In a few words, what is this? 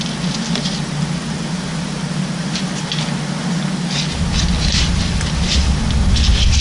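handling noise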